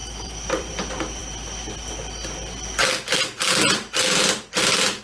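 Cordless impact driver hammering the nuts down on top of a truck's front strut and leveling spacer, in about five short rattling bursts that start a little past halfway and stop just before the end. Before the bursts there are only a steady hum and a few light clicks.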